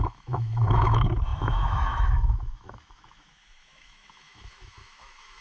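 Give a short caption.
Water sloshing and splashing against a camera held at the surface, turning to muffled gurgling when it dips under.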